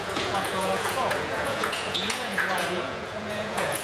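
Table tennis balls clicking sharply and irregularly against bats and tables, from rallies at several tables at once, echoing in a large hall.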